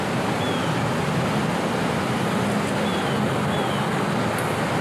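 Steady outdoor background noise, a rushing hiss over a low rumble, with a few faint, short, high chirps.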